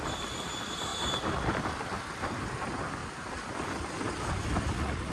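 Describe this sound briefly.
City road traffic heard while moving along the street: a steady rumble of engines and tyres.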